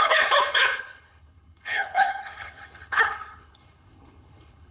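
A woman laughing hard, a quick run of loud "ha"s in the first second, followed by two shorter bursts of laughter about two and three seconds in.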